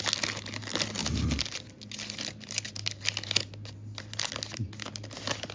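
Foil trading-card pack wrappers being torn open and crinkled by hand: a rapid run of crackling and rustling, busiest in the first couple of seconds and thinning out after.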